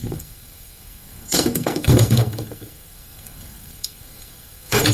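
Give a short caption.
Small metal and plastic parts of an ISSC MK22 trigger mechanism clicking and clinking as they are handled and fitted together by hand. The sound comes in a few short clusters of clicks.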